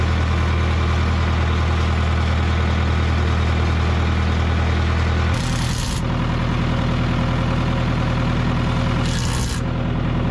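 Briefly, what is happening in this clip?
Caterpillar 3304 four-cylinder diesel of a D3C bulldozer idling steadily, running on a freshly replaced water pump.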